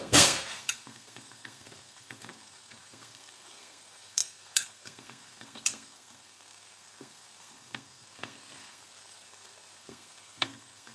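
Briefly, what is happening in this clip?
Dishes being handled on a glass-ceramic hob.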